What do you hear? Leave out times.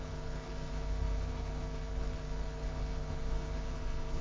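Steady electrical hum, several fixed tones at once over a low rumble, with nothing else happening.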